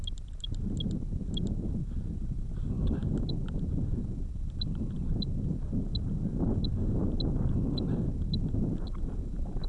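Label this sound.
RC transmitter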